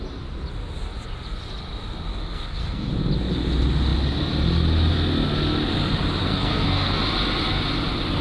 東衛里, Magong City - in front of the temple
In the square, in front of the temple, Traffic Sound, Birds singing
Penghu County, Magong City